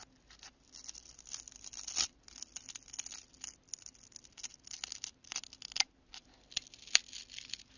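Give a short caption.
Fingers crushing and tearing apart pieces of cured construction foam, a crunchy crackle like cotton candy or meringue.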